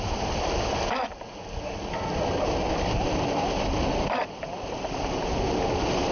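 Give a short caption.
Water rushing and splashing along the hull of a sailboat under way, a steady loud noise broken by frequent brief knocks and short dips in level.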